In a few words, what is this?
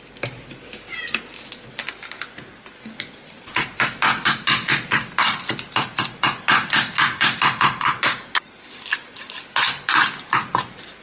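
food mixing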